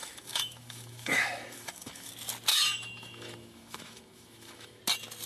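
A steel hand turf plugging tool clinking and knocking as it is driven into hard, dry ground, the ground too hard for the tool to go in easily. There are a handful of sharp metallic clinks, the loudest about two-thirds of a second before the midpoint, with a brief ring. A steady low hum runs underneath.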